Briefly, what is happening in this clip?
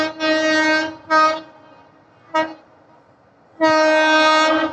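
Electric train horn sounding a series of short and long blasts on one steady note.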